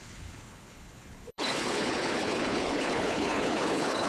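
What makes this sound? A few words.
ocean waves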